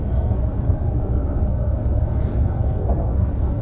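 Steady low rumble of room noise in a lecture room, the kind made by its ventilation, with nobody speaking.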